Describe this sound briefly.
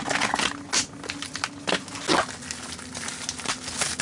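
Unboxing noises: cardboard packaging scraping and plastic wrapping crinkling and rustling as it is pulled off a robot vacuum.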